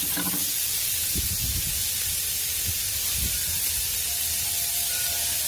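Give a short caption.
Burger patties sizzling on the steel top of a Blackstone 22-inch griddle: a steady hiss.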